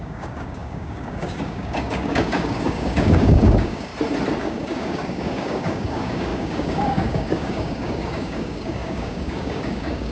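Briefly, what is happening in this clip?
PATH Kawasaki PA-5 train approaching and pulling into the station.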